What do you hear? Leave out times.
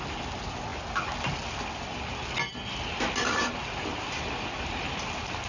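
Green peas frying in a wok of hot oil: a steady bubbling sizzle over the even rush of a commercial wok burner. A few metal knocks of the ladle and wire strainer against the wok.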